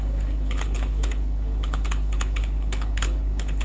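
Typing on a computer keyboard: a quick, irregular run of keystrokes starting about half a second in, over a steady low hum.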